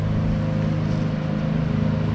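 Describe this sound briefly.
A motor vehicle engine idling with a steady low hum.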